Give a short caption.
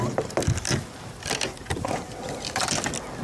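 Scattered knocks, clicks and rustling from a person moving about on the carpeted deck of a bass boat.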